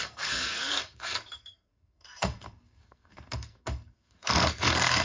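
Cordless power driver spinning out the screws holding the chainsaw's cylinder down, its motor pitch rising and falling. It runs for about two seconds at the start, gives a couple of short blips, then runs again near the end.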